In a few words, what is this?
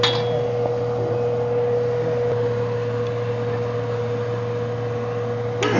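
welding arc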